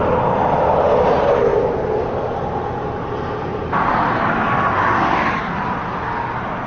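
Vehicle engine noise: a steady rumble with a faint engine hum, which shifts abruptly about three and a half seconds in.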